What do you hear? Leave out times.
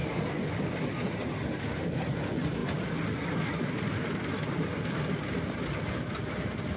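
Miniature ride-on train running along its narrow-gauge track, a steady noise of wheels on rails heard from on board.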